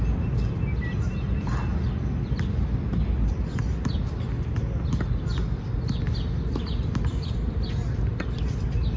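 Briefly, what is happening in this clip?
Irregular knocks and thumps over a steady low rumble.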